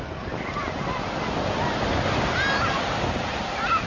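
Ocean surf breaking and washing up on a sandy beach in a steady rush. High voices call out briefly around the middle and again near the end.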